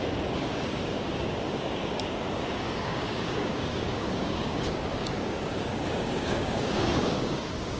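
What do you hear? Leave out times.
Ocean surf breaking and washing up the sand, with wind on the microphone.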